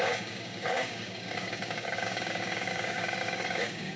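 Motorcycle engine and an Audi car engine running at a drag-race start line: a steady engine drone, with two short louder sounds in the first second.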